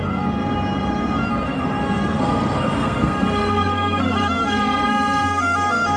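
Fire engine sirens sounding as the trucks approach, their tones holding steady pitches rather than wailing up and down, over the low rumble of the trucks' diesel engines. It grows slightly louder as they come closer.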